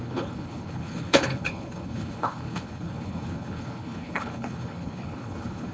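A spoon stirring cassava leaves in a cooking pot, knocking against the pot's side in a handful of short clinks, the loudest about a second in and a pair near the end.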